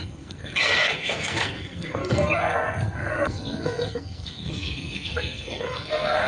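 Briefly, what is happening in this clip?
Chickens clucking, faint and on and off.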